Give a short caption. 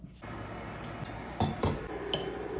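Glass and metal kitchenware set down and knocked together.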